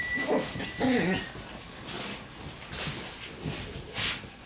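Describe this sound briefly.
Black Shiba Inu puppies play-fighting.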